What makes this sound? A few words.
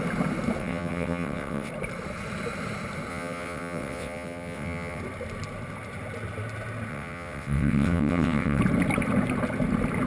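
scuba bubbles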